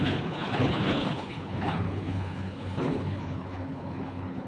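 Heavy diesel engines of an excavator and a tipper truck running steadily in a rock tunnel during mucking, with a few rough knocks and scrapes of rock being handled about a second in and again near three seconds.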